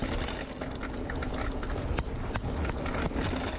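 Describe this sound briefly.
Mountain bike rolling fast down a dirt trail: wind rushing over the helmet or body camera's microphone, with tyre noise and scattered clicks and rattles from the bike.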